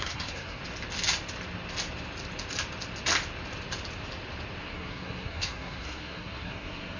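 Foil trading-card pack wrapper torn open and crinkled, a few short crackles in the first few seconds, then the card stack slid out of the wrapper with one more brief crinkle. A steady room hum underneath.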